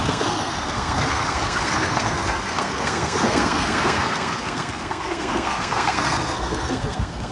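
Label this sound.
sea waves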